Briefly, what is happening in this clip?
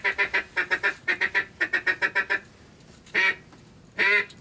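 Duck call sounding like a hen mallard: a few single quacks.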